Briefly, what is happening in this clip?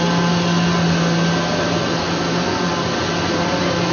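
Jindex CNC flatbed cutting machine running while it cuts medical gown material: a steady whirring hum, with a low tone that shifts slightly as the cutting head travels.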